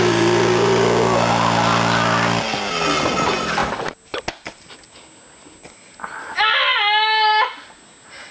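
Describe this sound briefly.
Two-stroke chainsaw revving, its pitch swinging up and down.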